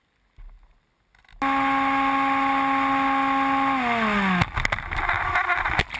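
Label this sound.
electric motor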